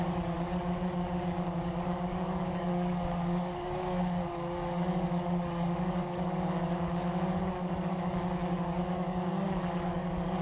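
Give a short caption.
350 QX quadcopter's electric motors and propellers humming steadily, heard from the drone itself.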